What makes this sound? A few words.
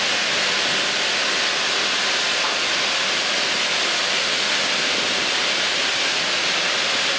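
steam vent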